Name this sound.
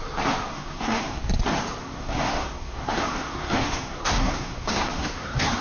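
footsteps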